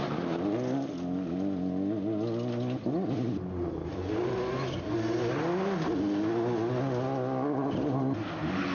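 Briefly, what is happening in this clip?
Citroën DS3 rally car driven flat out on a gravel stage: the engine revs climb and drop again and again as it shifts, brakes and accelerates through corners, with loose gravel hissing under the tyres.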